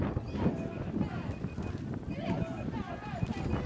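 Rough outdoor rumble with irregular knocks and rattles, and faint distant voices shouting a couple of times.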